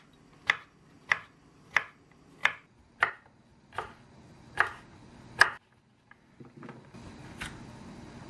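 Chef's knife chopping a cucumber into cubes on a wooden cutting board: about nine sharp knocks, a little under one a second, stopping about five and a half seconds in. A few faint handling sounds and a low steady hiss follow.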